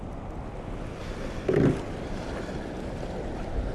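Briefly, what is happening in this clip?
Steady rush of river current flowing and swirling around wading legs in a shallow shoal.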